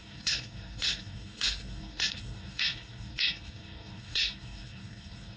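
Eight sharp finger snaps, about two a second, with a longer pause before the last.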